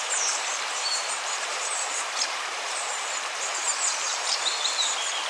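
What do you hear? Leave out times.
Steady rush of a river running over stones.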